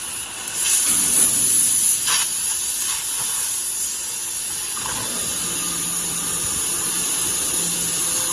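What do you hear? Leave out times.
Oxy-fuel gas cutting torch on a CNC cutting machine hissing steadily as it cuts through steel plate.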